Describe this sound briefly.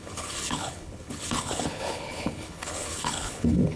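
Spatula folding thick chocolate cake batter in a stainless steel mixing bowl: faint scraping and soft working of the batter, with occasional light clicks of the spatula against the bowl.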